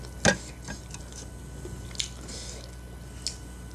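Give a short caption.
Close-miked eating: crispy fried chicken bitten and chewed.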